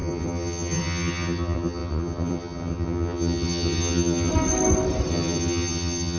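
Rail multi-purpose vehicle (MPV) approaching slowly round a curve, a low rumble under the squeal of its wheels. The thin, high squealing gets stronger from about halfway through.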